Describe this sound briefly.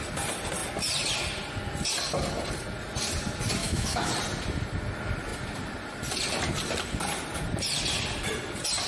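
Automatic spider-strainer wire welding machine running.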